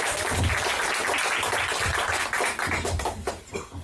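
Audience applauding, thinning out and dying away about three and a half seconds in.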